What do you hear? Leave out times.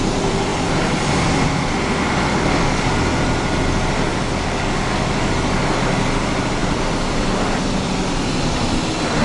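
Fiat 418 AC city bus's diesel engine running under way, heard from inside the cabin, its pitch rising and falling as the bus accelerates and changes gear through its manual gearbox.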